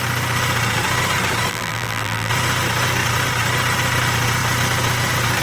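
BMW K1100 inline-four engine idling warm, heard close up at its Bosch alternator: a steady hum with the engine's usual clatter. There are no clunks, so the alternator runs quietly on its new bearings.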